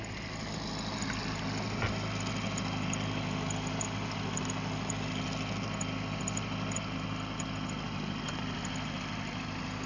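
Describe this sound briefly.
Boat motor running steadily at trolling speed, an even low drone.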